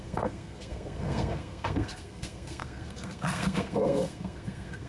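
Paring knife slicing a tomato on a wooden cutting board: a few short knocks and taps of the blade against the board, with short pitched squeaks, the loudest about four seconds in.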